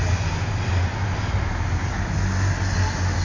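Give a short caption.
Road traffic: motor vehicle engines running steadily, a low rumble.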